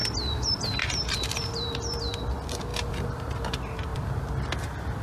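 A small bird singing a quick run of downward-slurred chirps, about three a second, which stops about two seconds in. Light clicks run underneath, with one sharp click about half a second in.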